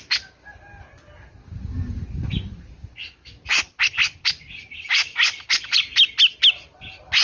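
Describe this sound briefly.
Grey-cheeked bulbul (cucak jenggot) giving sharp, harsh chirps.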